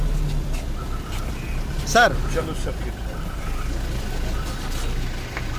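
Car running with a steady low rumble as it moves off, recorded from beside its open rear window; a man calls out once about one and a half seconds in.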